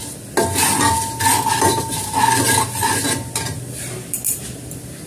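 A steel spatula stirring and scraping sugar in hot oil in the bottom of a pressure cooker, with a few sharp knocks against the pot over a low sizzle, as the sugar is caramelised.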